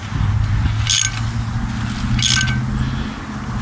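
A ratchet wrench clicking in two short bursts, about a second in and again about two and a half seconds in, as nuts are run down on the flange bolts of a fire hydrant extension. A steady low hum runs under it.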